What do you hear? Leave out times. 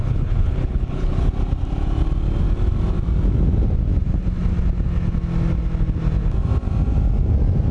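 Kawasaki Ninja 650R parallel-twin engine running steadily under way, heard from the bike with road and wind noise. Its note holds for most of the time.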